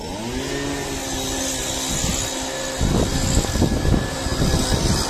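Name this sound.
leaf blower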